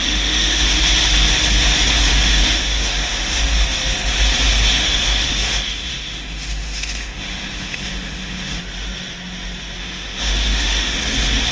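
Snowmobile engine running at speed over a snowy trail, with a heavy low rumble of wind on the microphone. It goes quieter for a few seconds past the middle, then picks up again near the end.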